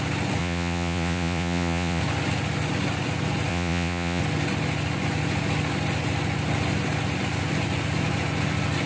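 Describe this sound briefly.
Band sawmill running with a steady, loud drone, its band blade sawing along an old teak log.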